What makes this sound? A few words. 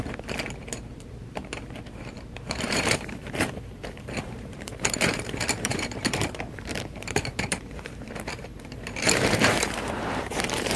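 paper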